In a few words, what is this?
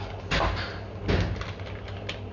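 plastic pouch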